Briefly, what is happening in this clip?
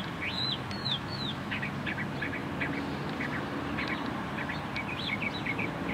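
Outdoor birdsong: several birds calling.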